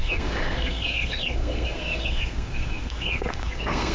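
A songbird singing: a quick run of short, downward-slurred chirps repeating throughout, with two faint clicks a little after three seconds in.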